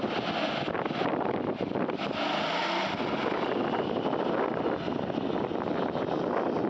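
Toyota FJ40 Land Cruiser engine running as the vehicle pulls away from close by across mud, with heavy wind buffeting on the microphone.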